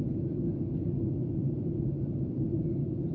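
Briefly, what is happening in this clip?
Steady low rumble of a jet airliner in flight, heard from inside the passenger cabin: engine and airflow noise.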